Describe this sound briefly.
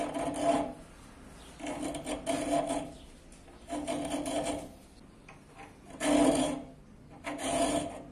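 Flat hand file rasping across the edge of a 5160 carbon-steel karambit blade held in a vise: about eight slow, separate strokes.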